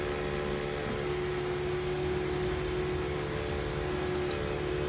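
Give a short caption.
Steady mechanical hum inside a car's cabin as it idles and creeps forward in slow traffic.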